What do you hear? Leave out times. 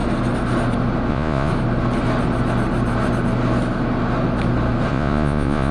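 Steady low hum inside a truck's cab with the engine running.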